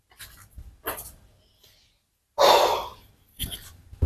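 A person exhaling heavily in a sigh about two and a half seconds in, with a fainter breath about a second in.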